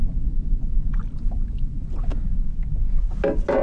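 Steady low wind rumble and water lapping against a small open boat, with a few faint knocks. Near the end comes a short voice-like cry lasting under a second.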